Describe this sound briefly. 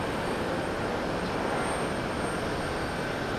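Japan Airlines Airbus A350-900's Rolls-Royce Trent XWB jet engines during a landing, from approach through touchdown and rollout.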